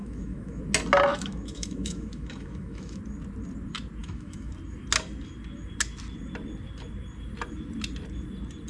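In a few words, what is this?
ratchet wrench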